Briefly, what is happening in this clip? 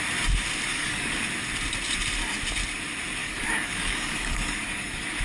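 Wind buffeting the microphone of a helmet-mounted action camera as a downhill mountain bike rolls fast over a leaf-covered dirt trail and onto pavement, with knocks from the bike over bumps.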